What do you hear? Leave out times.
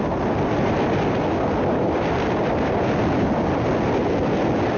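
Car engine note inside the cabin, rising slightly as the car accelerates.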